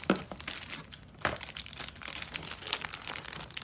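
Plastic wrapping crinkling and crackling as it is handled in the fingers, with a couple of sharper crackles about a third of a second and one and a half seconds in.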